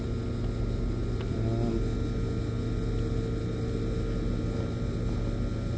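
A steady droning hum with a few constant tones over it, like a small motor or fan running.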